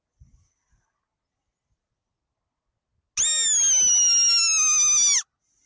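Mouth-blown fox call (a 'Best Fox Call' squeaker) blown once, loud and close, for about two seconds near the end: a shrill squeal that falls slightly in pitch, used to lure a fox in.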